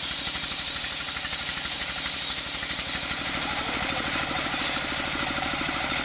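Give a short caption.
Stationary single-cylinder diesel engine running steadily, belt-driving a circular saw blade that rips lengthwise through a coconut-palm log. The tone shifts several times as the blade works through the wood.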